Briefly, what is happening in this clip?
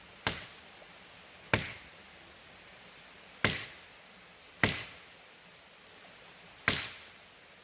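Axe chopping into wood at the foot of a tree.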